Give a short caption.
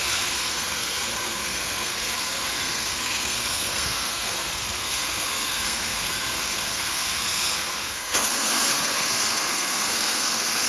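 Steam locomotive standing at a platform with steam hissing steadily.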